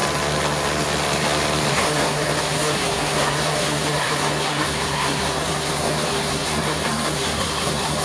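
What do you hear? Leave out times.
A POWERSMART 80V battery-powered dual-stage snowblower running under load as its auger and impeller chew through and throw wet, slushy snow.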